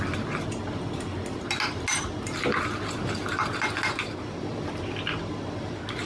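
Metal spoon stirring a thin batter of flour and water in a glass bowl, clinking against the glass in irregular light taps. The taps come thickest from about two to four seconds in, then grow sparse.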